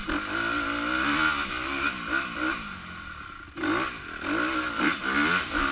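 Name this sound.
dirt bike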